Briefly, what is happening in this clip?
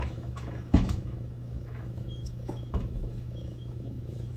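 A Sphynx mother cat purring steadily while her newborn kittens nurse, with soft rustling and small clicks from the kittens squirming against her.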